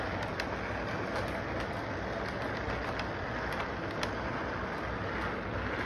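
Model train cars rolling along the track in a steady rumble, with faint irregular clicks as wheels cross the rail joints.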